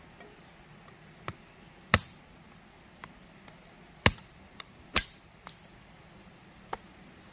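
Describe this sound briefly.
Sharp, irregular knocks of a tool striking wood, about a dozen spaced unevenly.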